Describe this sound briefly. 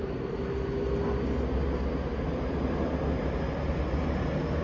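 Tobu 50050-series electric train running, heard from inside the passenger car: steady wheel and rail rumble under the whine of its Hitachi IGBT-VVVF inverter and traction motors. The whine rises slowly in pitch as the train gathers speed.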